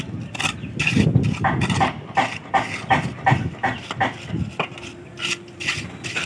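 Hand trowel scraping and working a wet sand-and-cement mix in a wooden step form: an irregular run of short scrapes, two or three a second.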